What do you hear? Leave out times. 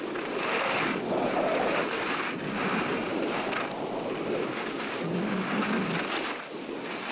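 Wind rushing over the microphone and skis sliding and scraping on packed snow during a downhill run, rising and falling in swells.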